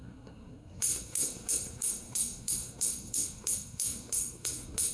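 Newton's cradle: its end steel ball is released about a second in, and the polished steel balls then clack against each other in a steady train of sharp metallic clicks, about three a second.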